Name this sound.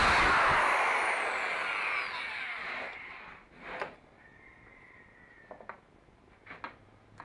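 ducted fan engine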